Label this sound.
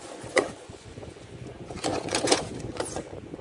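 metal tools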